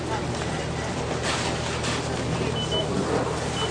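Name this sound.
car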